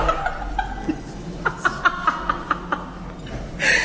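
A woman laughing: a quick run of short giggles, then a louder, higher burst of laughter near the end.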